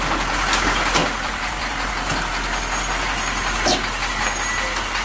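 Large army vehicle's engine running steadily close by, with a couple of short knocks, one about a second in and one near four seconds in.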